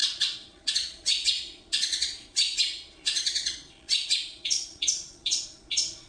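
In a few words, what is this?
shrike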